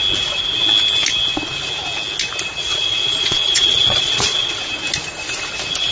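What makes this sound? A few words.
insects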